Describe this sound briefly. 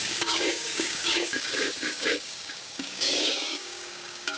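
Shredded chicken frying in a pan of onion-and-spice masala in oil, sizzling while a metal spoon stirs and scrapes it, with frequent scrapes and taps.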